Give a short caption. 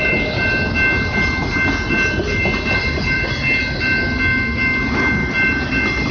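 Freight train of autorack cars rolling past at close range: a steady rumble and clatter of steel wheels on rail, with a thin, steady high-pitched whine above it.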